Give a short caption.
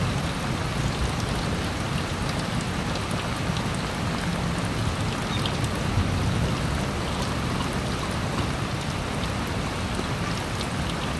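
Steady rain falling on a lawn and trees, an even hiss throughout. A few soft thumps stand out.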